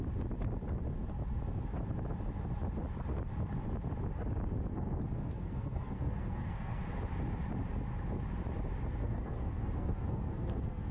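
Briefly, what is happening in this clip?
Wind rushing over the microphone of a camera on a road racing bicycle ridden at speed, a steady loud buffeting with a faint steady whine beneath.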